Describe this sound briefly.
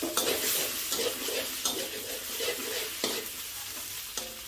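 Rice vermicelli with egg stir-frying in hot oil in a wok: a steady sizzle, with the spatula scraping and knocking against the pan over and over as the noodles are tossed.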